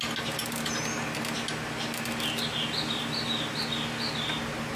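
Small metallic clicks and taps as hands work the hardware on a newly fitted alternator, over a steady low hum. In the second half a bird calls a quick series of short, high, falling chirps.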